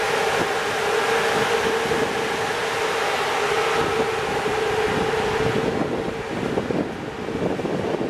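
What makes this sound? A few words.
train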